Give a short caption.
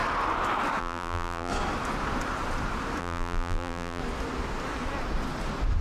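Road traffic on a busy multi-lane road: a steady hiss of passing cars and tyres.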